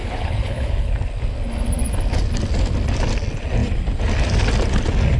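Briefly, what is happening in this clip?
Wind rumbling on the camera microphone over the rattle and knocks of a Cube Stereo 150 TM full-suspension mountain bike riding down a rough trail.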